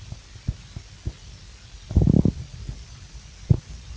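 Low rumble with scattered soft thumps from a faulty microphone, with a louder muffled burst about two seconds in: the noise of a mic error rather than clean recorded sound.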